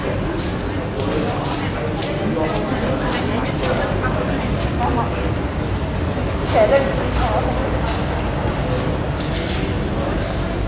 a recording with zoom am7 ms 120 microphone of a busy train station